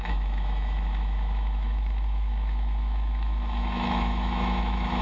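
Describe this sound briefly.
Chang Jiang 750 air-cooled flat-twin engine pulling at road speed, with a heavy wind rumble. The engine note drops and picks up again a few times, as with gear changes, and rises slowly in between as the bike gathers speed.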